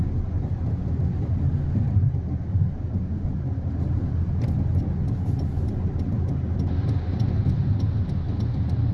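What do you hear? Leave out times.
Moving car heard from inside the cabin: a steady low rumble of road and engine noise.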